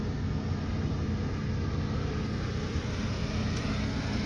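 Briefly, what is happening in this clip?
Wind buffeting the phone's built-in microphone: a steady low rumble with a faint hiss above it.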